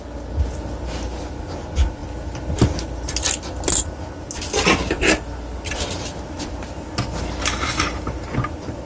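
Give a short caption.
Small metal tools and parts clinking and tapping as they are handled during bench soldering work on an e-bike controller. The clicks come scattered and irregular.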